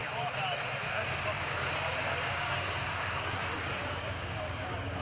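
Single-turbo Pontiac Trans Am V8 idling steadily, a low even hum that grows a little stronger in the second half, with faint crowd chatter behind it.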